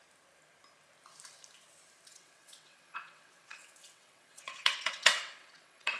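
Wooden chopsticks and a frying pan lightly clacking against a ceramic plate while creamy udon noodles are slid out of the pan, with soft wet sounds of the cream sauce. A few scattered taps at first, then a quick cluster of louder clacks about four and a half to five seconds in, and one more near the end.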